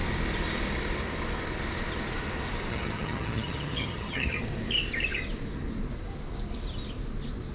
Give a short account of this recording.
Beside the woods, Wind Turbines, traffic Sound, Bird sound, Various bird tweets